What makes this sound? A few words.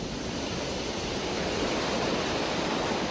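underwater noise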